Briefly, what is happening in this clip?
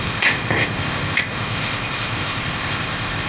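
A metal spatula stirring and scraping bottle gourd seeds, onion, garlic and chillies in a pan with no oil yet, under a steady sizzle.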